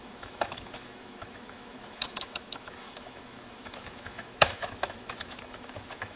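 Typing on a computer keyboard: irregular keystrokes in small runs, with one louder key strike about four and a half seconds in, over a steady low background hum.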